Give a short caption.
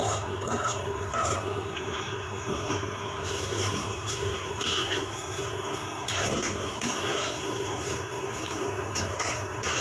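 A metal spoon stirring grated carrots in a metal pan, scraping and knocking against the pan in irregular clicks.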